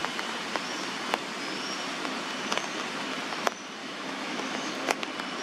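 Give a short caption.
Juvenile crested goshawk begging.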